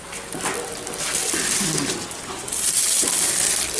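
Plastic bag holding bread crinkling as it is handled, loudest for about a second near the end.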